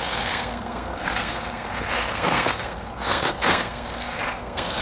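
Plastic bag and paper packing wrap rustling and crinkling as a telescope's optical tube is pulled out of its wrapping, with a few louder crackles around the middle.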